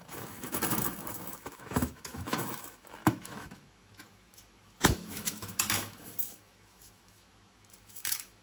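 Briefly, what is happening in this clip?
Slime being squeezed and worked by hand, with wet crackling and clicking in two bouts and a quiet spell between them.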